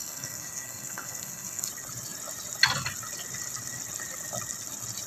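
Pot of lamb goto (rice porridge) at the boil: faint, steady bubbling, with one sharp click about three seconds in.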